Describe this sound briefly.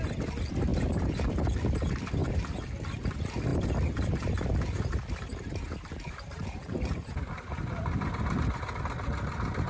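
Wind buffeting the microphone outdoors: a low, gusty rumble that swells and dips.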